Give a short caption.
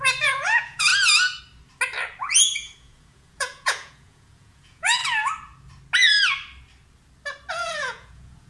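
Rose-ringed parakeet (Indian ringneck) making a string of short, high, squeaky calls that bend up and down in pitch.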